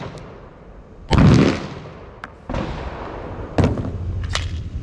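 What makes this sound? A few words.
handgun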